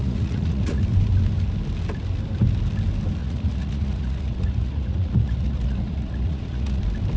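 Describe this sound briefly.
Rain hitting a moving car's windshield and body, heard from inside the cabin as scattered irregular ticks over the steady low rumble of the car driving.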